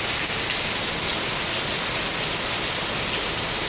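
Heavy rain falling steadily on trees and garden ground: an even hiss with scattered sharper drop ticks.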